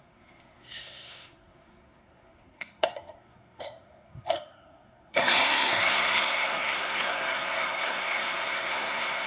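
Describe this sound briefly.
A few light clicks and rattles of handling.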